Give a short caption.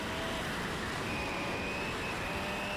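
Go-kart engine running at speed, its pitch rising and falling as the kart accelerates and lifts off, over a dense rush of wind and road noise.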